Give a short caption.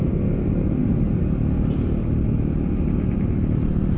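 Supermoto motorcycle being ridden at a steady pace, with a continuous low engine and road rumble that holds level throughout.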